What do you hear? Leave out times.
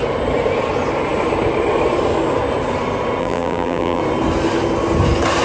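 Radio-controlled scale construction models, including a Komatsu WA470 wheel loader, running and working sand, giving a steady mechanical whir.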